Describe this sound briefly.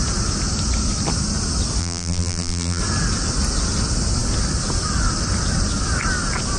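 Crows cawing repeatedly in short bouts over a steady high chirring of insects, with low outdoor rumble beneath.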